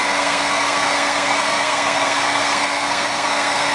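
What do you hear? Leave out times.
Hair blow dryer running steadily on a continuous loud rush of air, with a steady motor hum underneath.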